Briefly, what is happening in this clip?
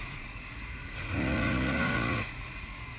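Yamaha WR250 dirt bike engine being ridden hard off-road, revving up and down through the throttle.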